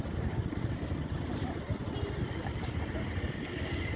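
Low, steady rumble of motor vehicles running.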